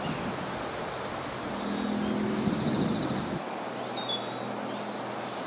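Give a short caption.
Outdoor ambience: small birds chirping and trilling again and again over a steady background noise.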